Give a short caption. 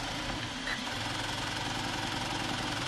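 AnkerMake M5C 3D printer running a print: steady mechanical whirring and buzzing of its motors as the print head moves.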